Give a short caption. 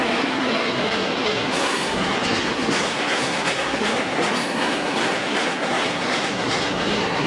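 Union Pacific double-stack container train's well cars rolling past at close range: a steady, loud rumble of steel wheels on rail with clicks over the joints and brief high wheel squeals now and then.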